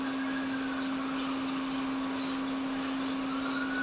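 Hot air rework station blowing steadily on an iPhone logic board: a constant motor hum under an airflow hiss, heating the U5600 touch IC to desolder it.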